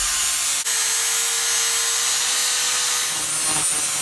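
DeWalt angle grinder grinding scale and rust off a thick steel plate: a steady high-pitched grinding hiss with a faint steady whine, briefly interrupted about a second in.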